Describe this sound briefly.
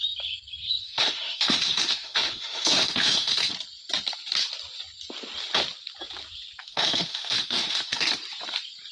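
Dodos chisel on a long pole jabbed into the frond bases of an oil palm: cracking chops and the rustle of heavy palm fronds, in bursts of strikes with short lulls between.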